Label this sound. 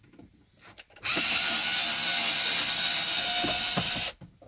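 electric screwdriver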